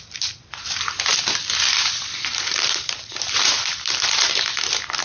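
Small clear plastic bags of round diamond-painting drills crinkling in the hands as they are handled and folded over, an irregular run of crackles.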